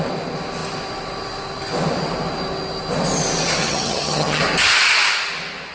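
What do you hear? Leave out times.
Steel strut channel being dragged along the rollers of a roll forming machine's run-out table.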